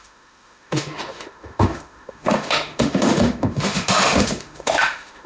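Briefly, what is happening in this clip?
The clear plastic dust container of a Bosch BGS21X320 bagless vacuum cleaner is handled and taken apart, giving scattered plastic clicks and knocks.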